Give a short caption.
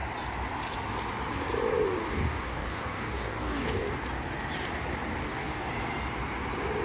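Pigeon cooing.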